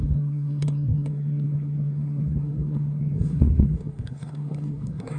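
A steady low hum, like a small motor running, over rough low rumbling from wind buffeting the microphone, with a louder low thump about three and a half seconds in.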